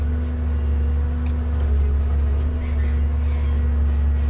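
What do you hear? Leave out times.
Komatsu 875 forwarder running steadily, heard from inside the cab: a deep engine hum with a steady higher tone as the crane and grapple are worked, and a few light knocks.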